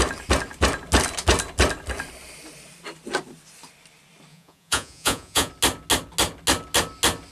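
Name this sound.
hand saw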